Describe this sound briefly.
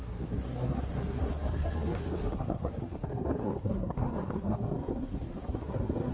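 Motorcycle engine running on the move, with wind buffeting the microphone.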